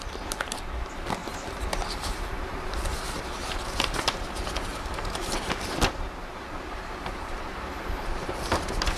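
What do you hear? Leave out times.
Paper envelope being torn open and its folded paper inserts pulled out and handled, crackling and rustling in many sharp irregular bursts over a steady low rumble.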